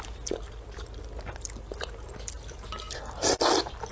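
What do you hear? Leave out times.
Close-miked eating of spicy rice noodles.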